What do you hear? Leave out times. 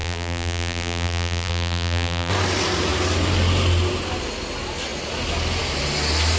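Wind buffeting the phone's microphone: a low, gusting rumble that swells and dips, over a steady hiss.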